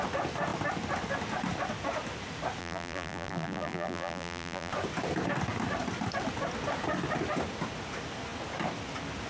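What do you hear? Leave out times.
Guinea pigs moving about a wooden hutch.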